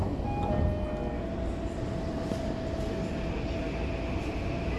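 Subway train running into an underground station platform: a steady low rumble of wheels on rail with a steady whine from the train held throughout after about a second in.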